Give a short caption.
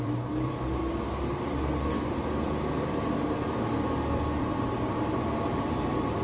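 Diesel railcar pulling away from a station and gathering speed. The engine runs under load, its note rising as the train accelerates, over a steady rumble of the wheels on the track.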